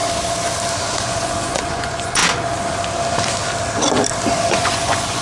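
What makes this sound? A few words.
wrench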